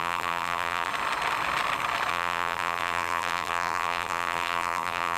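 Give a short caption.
Jeweler's soldering torch flame burning with a steady rushing hiss as it heats a silver ring to flow solder.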